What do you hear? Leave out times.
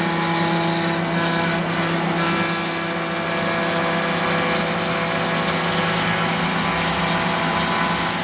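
CNC router spindle running with a steady hum as its bit routes a groove into a wooden door panel, the noise of the cut laid over the spindle's tone.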